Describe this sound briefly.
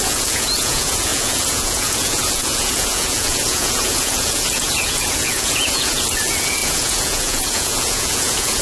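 Steady summer rain, an even hiss, with a small bird chirping in short bursts a few times.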